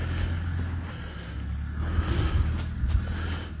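Low, steady engine drone of a log skidder working, with a few faint ticks and rustles of footsteps through grass and brush.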